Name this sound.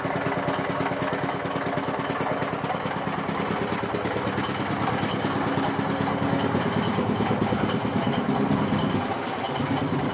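grinder engine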